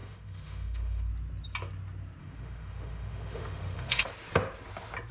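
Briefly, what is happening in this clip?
A wrench working the turbo oil drain line fitting tight, with scattered metal clicks and knocks.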